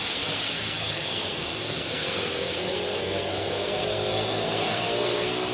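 A distant engine drone, a low steady hum under a hiss, growing louder from about two seconds in.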